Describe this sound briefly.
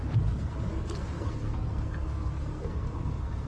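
Outboard motor of a small boat running steadily at trolling speed, a low rumble under a faint wash of water along the hull, with a few small clicks.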